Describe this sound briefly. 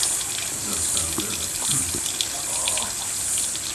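Kookaburras splashing in a bird bath: scattered small splashes and drips over a steady high hiss.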